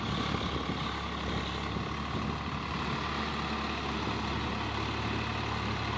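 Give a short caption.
Swaraj tractor diesel engine running under load while pulling a loaded trolley.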